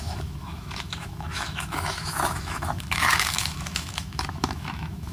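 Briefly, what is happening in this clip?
Close-miked biting and chewing of crispy fried milkfish and adobo-style water spinach, with crackly crunches.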